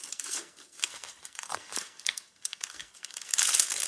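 A padded mailer crinkling as it is cut open with scissors, in irregular crackles, then a clear plastic bag of Lego pieces crinkling louder and more continuously as it is pulled out and handled near the end.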